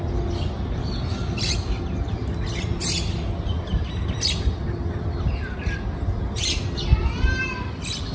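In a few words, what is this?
bird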